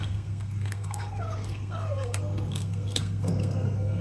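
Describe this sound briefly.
Pet baby monkey giving several short, soft calls, mostly falling in pitch, while it eats, with faint chewing clicks over a steady low hum.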